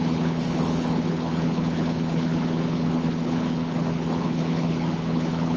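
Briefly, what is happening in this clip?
Light propeller plane's engine and propeller droning steadily, heard from inside the cabin: a constant low hum with an even hiss above it.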